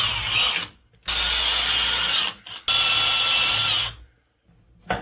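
A power tool running in three bursts of about a second each, with a steady high whine, while the turbocharger vane actuator is being taken apart.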